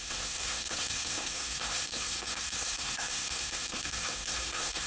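Chopped onion sizzling in hot oil in a frying pan while being stirred with chopsticks, a steady hiss with frequent sharp crackles and pops.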